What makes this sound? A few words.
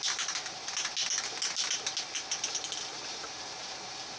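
spray paint can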